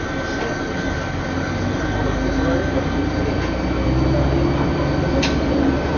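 Sanriku Railway 36-100 series diesel railcar's engine, heard inside the cab, revving up as the train pulls away from a station. Its note steps up and grows louder about two and four seconds in.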